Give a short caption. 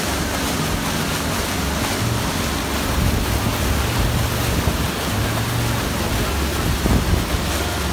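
Water rushing and splashing in the wake of a moving motorboat, with wind buffeting the microphone and the boat's engine droning low underneath.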